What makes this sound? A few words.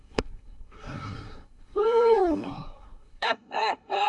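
laughter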